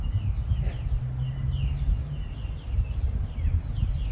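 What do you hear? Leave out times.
Birds chirping and chattering, many short falling calls overlapping one after another, over a steady low rumble.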